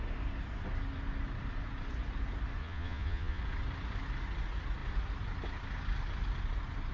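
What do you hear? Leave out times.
Steady low rumble of lorry engines idling.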